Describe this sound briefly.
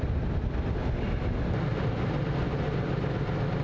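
Kioti DK5310 compact tractor's diesel engine running steadily, heard from inside the closed cab.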